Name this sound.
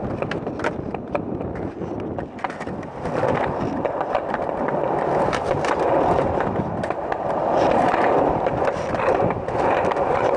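skateboard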